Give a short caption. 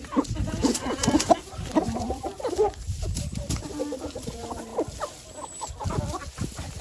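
Domestic chickens clucking and calling while feeding on scattered hay.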